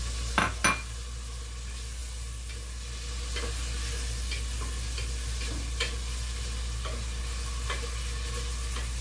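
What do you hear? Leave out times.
Garlic and onion sautéing in oil in a stainless steel pot on a gas burner, sizzling steadily while a wooden spatula stirs them, over a steady low hum.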